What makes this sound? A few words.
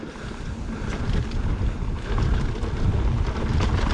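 wind noise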